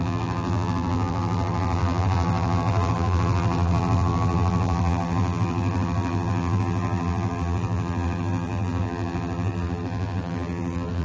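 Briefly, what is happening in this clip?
Two-wheel power tiller's single-cylinder diesel engine running steadily under load as it churns through a flooded paddy field, on a test run after repair.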